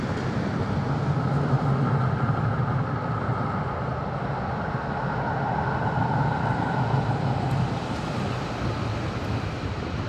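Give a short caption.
A Duewag GT10NC-DU articulated tram passes at close range.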